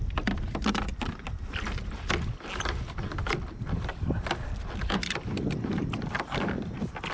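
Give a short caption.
Wind rumbling on the microphone, with frequent irregular knocks and splashes of choppy water against a plastic kayak hull.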